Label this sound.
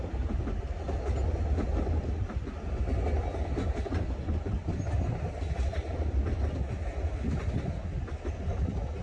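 steam train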